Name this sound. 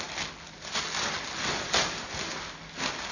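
plastic bag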